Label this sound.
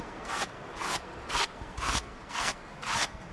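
wool carders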